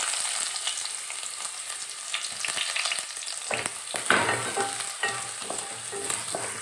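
Chopped shallots sizzling in hot sesame oil, the sizzle strongest at first and slowly easing off. From about three and a half seconds in, a wooden spatula stirs and scrapes them around the pan.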